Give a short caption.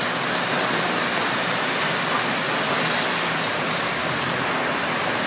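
Steady city street traffic noise: a continuous rush of road vehicles with a faint low hum underneath.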